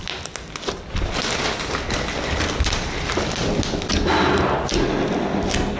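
Homemade black slime squeezed and pressed by hand on a table for a noise test, giving irregular clicking, popping and squelching sounds.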